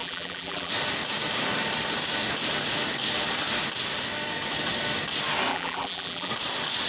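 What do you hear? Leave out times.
Robotic arc welding: the welding arc at the robot's torch crackling and sputtering continuously as it runs a weld along a steel plate.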